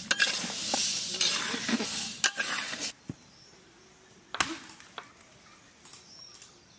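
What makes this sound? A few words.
pouring grain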